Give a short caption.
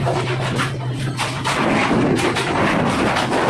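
Plastic door panel being handled and set into a brick doorway: irregular knocks and scraping as it is pushed against the frame.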